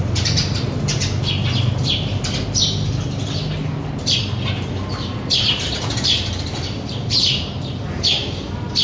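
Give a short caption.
Sparrows chirping over and over, a steady run of short, sharp chirps with occasional wing flutters as birds fly in. A low, steady rumble runs underneath.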